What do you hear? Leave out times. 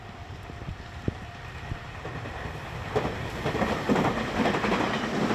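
Meitetsu electric commuter trains running past: wheels rolling on the rails with a steady whine that slowly falls in pitch.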